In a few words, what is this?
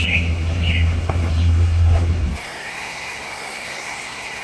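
foam cannon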